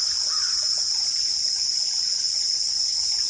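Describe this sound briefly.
Steady, high-pitched chorus of insects.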